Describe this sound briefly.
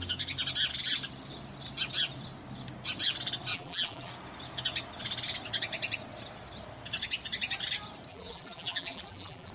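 Small songbirds chirping.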